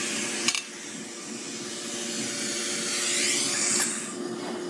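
Surgical suction aspirator hissing over a steady motor hum. The hiss cuts off with a click under a second in, then swells and sweeps up and down again around three to four seconds in.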